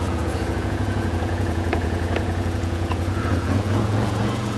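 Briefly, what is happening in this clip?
Can-Am Outlander 500 ATV's V-twin engine running steadily at low speed.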